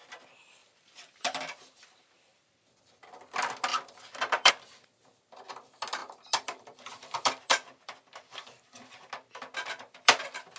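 3D-printed PLA horizontal stabilizer halves being slid onto carbon rods and fitted against the plane's tail section. The handling makes a run of irregular plastic clicks and light knocks.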